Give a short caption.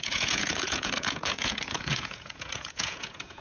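Plastic shrink-wrap being pulled off a metal trading-card tin.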